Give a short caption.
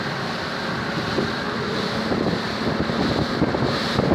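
Wind buffeting the microphone on a motorboat under way, with water rushing past the hull and a steady engine drone underneath.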